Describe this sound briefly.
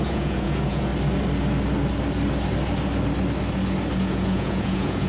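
Small-block Chevy 434 V8 with a hydraulic roller cam and Holley 850 carburettor, running on an engine dyno at a steady idle with no revving.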